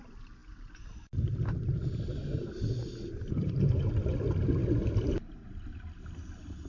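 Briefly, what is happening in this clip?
Scuba breathing through a regulator underwater.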